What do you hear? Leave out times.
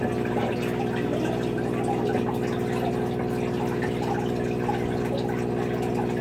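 Aquarium water trickling and dripping over a steady hum.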